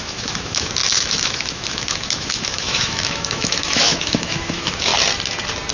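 Thin plastic wrapper of a trading card being crinkled and torn open by hand, in irregular crackles that come in a couple of busier bursts.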